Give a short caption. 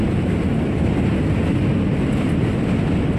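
New York City subway car on the Q line running, heard from inside the car: a loud, steady rumble of wheels on the rails that does not let up.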